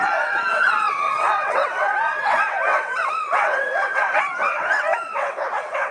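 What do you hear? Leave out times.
Several harnessed sled dogs yelping and howling together in a continuous, overlapping chorus of rising and falling cries.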